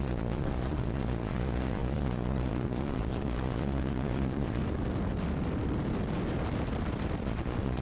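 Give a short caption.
Wind buffeting the GoPro's microphone while riding in a moving safari vehicle, a steady rushing rumble with the vehicle's running underneath.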